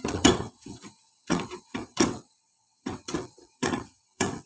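Wire potato masher pressed repeatedly into boiled turnips, knocking against the bottom and sides of a metal pot. About a dozen sharp knocks come two or three a second in uneven runs.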